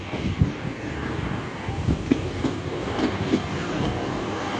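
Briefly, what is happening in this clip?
Class 323 electric multiple unit pulling away from a station.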